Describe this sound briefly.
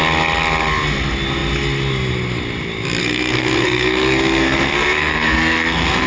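Single-cylinder pit bike engine heard from on board at full racing pace. The revs climb in rising sweeps on the straights and drop back for the corners, over and over.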